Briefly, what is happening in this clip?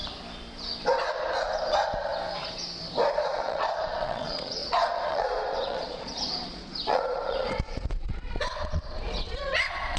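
Several dogs barking and yipping over and over.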